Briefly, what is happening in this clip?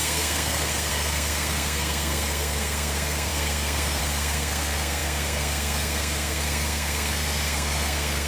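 Sawmill bandsaw running with its band blade cutting through a large log: a steady low drone from the machine's drive under a loud hiss of sawing.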